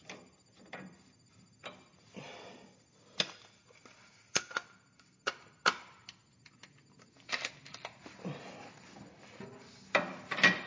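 Scattered metallic clicks and taps of a socket, extension and tools being handled on the rear differential's pinion nut and yoke, with a few louder knocks near the end.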